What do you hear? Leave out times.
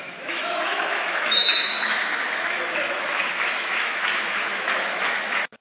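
Basketball game in a gym: a ball dribbling on the hardwood court amid the voices of players and spectators.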